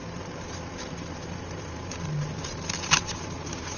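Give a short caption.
Green husks being peeled and torn off a fresh ear of corn by gloved hands: irregular rustling, crackling and tearing, with a few louder rips.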